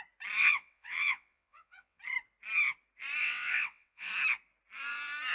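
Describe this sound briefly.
Chimpanzee calling.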